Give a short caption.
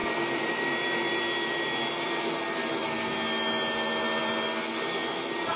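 HiKOKI C3610DRJ cordless table saw, run on its battery.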